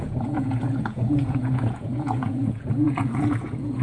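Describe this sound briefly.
Brastemp Vantage high-efficiency top-load washer running its wash cycle with a load of towels: a low motor hum that swells and dips in a steady rhythm as the load is moved, with water splashing onto the towels.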